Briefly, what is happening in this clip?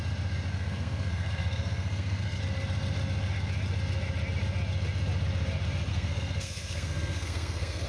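Amtrak GE Genesis P42DC diesel-electric locomotive passing close by under power, its 16-cylinder diesel engine giving a loud, steady drone.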